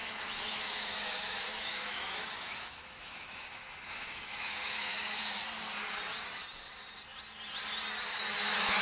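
Small toy quadcopter's four motors and propellers whining in fast forward flight, the buzz swelling and fading twice as it moves nearer and farther, loudest near the end.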